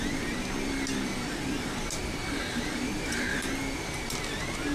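Creality Ender 2 3D printer running a print: its stepper motors whine in short rising and falling tones as the print head moves, with a few sharp light clicks among them.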